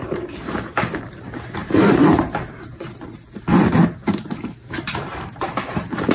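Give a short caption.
A red leather Fossil Rachel satchel being handled as its metal top zipper is pulled closed. The sound is rustling and rubbing.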